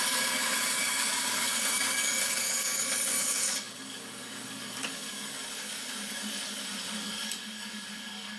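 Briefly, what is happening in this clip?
Band saw running and cutting a curve, a steady whine with several fixed tones over a rushing noise.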